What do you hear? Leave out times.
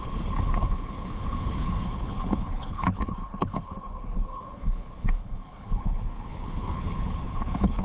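Electric go-kart motor whining, its pitch rising and falling as the kart speeds up and slows through the corners.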